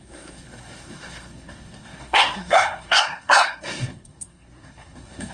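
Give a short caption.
Puppies barking during rough play: short, high-pitched yaps in runs of two to five, with quiet gaps between the runs.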